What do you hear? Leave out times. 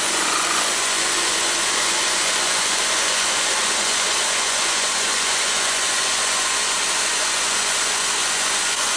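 Bosch electric drill running steadily under load, driving a 10 mm four-flute carbide end mill through a toolpost drill as it mills 316 stainless steel, with a steady high whine from the drill's motor.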